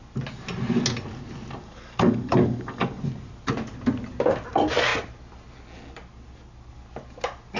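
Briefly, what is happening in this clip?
Irregular metal clanks, knocks and scrapes as a transmission part is fitted and clamped in a six-jaw lathe chuck.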